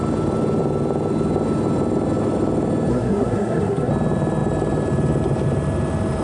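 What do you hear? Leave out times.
Helicopter engine and rotor noise heard from inside the cabin: a steady, dense rumble with a constant high whine, as the helicopter comes down and sets down on the tarmac.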